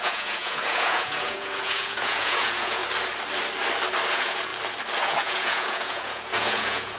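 Packaging rustling in uneven swells as hands rummage through a shipping box.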